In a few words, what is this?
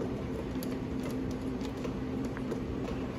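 lab mixer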